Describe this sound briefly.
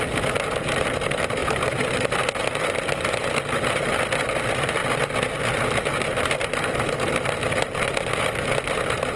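Mini Sprint race car's engine running hard at racing speed, heard from an onboard camera as a loud, steady, dense noise.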